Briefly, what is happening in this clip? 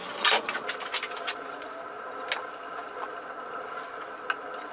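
Plywood pieces and hand tools knocked, tapped and rubbed on a workbench, an irregular run of sharp clicks and knocks.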